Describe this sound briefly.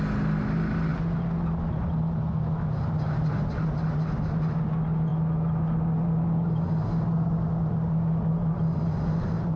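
Race car engine heard from a hood-mounted camera.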